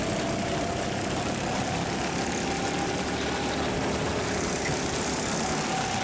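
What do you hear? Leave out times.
Rental go-kart engine under racing load, heard onboard from the driver's seat: its pitch rises and falls slowly as the kart accelerates along the straights and eases into the corners, over a dense rushing noise, with other karts running close by.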